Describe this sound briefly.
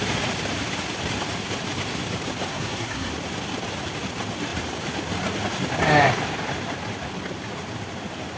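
Steady rushing of a small river's flowing water.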